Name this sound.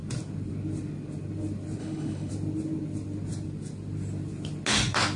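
spoon knocking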